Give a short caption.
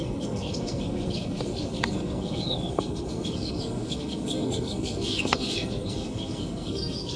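Garden songbirds chirping and calling on and off, many short overlapping chirps, over a steady low background noise.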